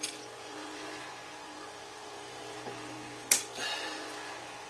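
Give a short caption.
Small side cutters snipping nylon cable ties.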